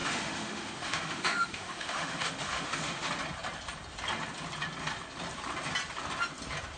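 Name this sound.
tractor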